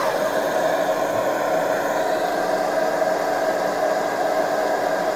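Shop vacuum running steadily, switched on automatically by the Bosch 12-inch sliding miter saw's auto-start switch. The saw motor's whine falls in pitch as the blade coasts down in the first half-second. The vac shuts off automatically at the very end and begins to wind down.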